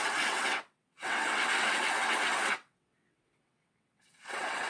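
Aerosol cleaning spray hissing out in three bursts, the middle one the longest, to flush old grease and gunk out of a model locomotive's motor bogie.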